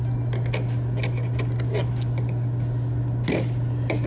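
Light metallic clicks of steel screwdriver bits and nut-driver sleeves from a Husky 15-in-1 screwdriver being handled, fitted together and set down on a hard countertop, with one louder click about three and a half seconds in. A steady low hum runs underneath.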